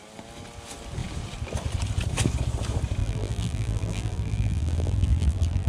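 Dirt bike engine, a Yamaha WR155R single-cylinder, running at low trail speed. It is quiet at first and gets louder after about a second, with knocks and rattles from the bike bouncing over the rough trail.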